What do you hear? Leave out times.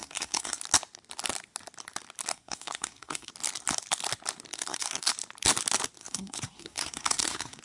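Thin plastic packaging bag crinkling and crackling in quick, irregular bursts as its sticky adhesive seal is peeled apart and the toy inside is worked out.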